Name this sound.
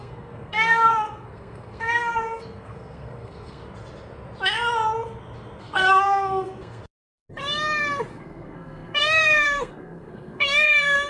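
cat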